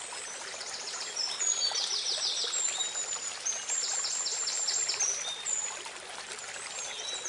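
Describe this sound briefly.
Steady rush of running water from a stream or small waterfall.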